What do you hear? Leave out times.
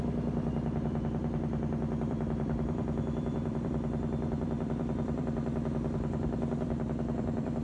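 Peterbilt semi truck's diesel engine running steadily as the truck drives.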